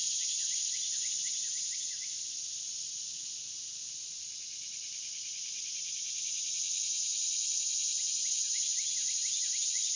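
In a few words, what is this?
insects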